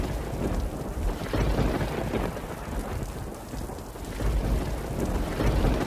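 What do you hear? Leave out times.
Rain falling with rolling thunder: a steady hiss of rain over a deep rumble that swells and fades several times.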